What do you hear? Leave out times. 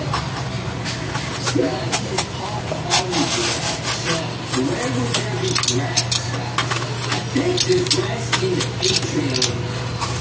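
Irregular, sharp light clicks and taps from hands working over a wooden cutting board during food preparation, over a steady low hum, with faint voices in the background.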